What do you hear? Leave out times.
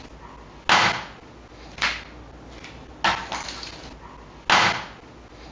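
A repeating pattern of sharp percussive hits.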